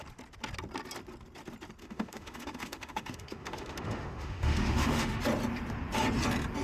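Plastic fuel pipe and wires being pulled by hand through a hole in a van's floor: light clicking and rustling, turning into louder scraping and rubbing with a few knocks about halfway through.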